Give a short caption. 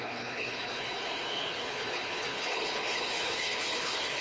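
DeWalt compound miter saw running.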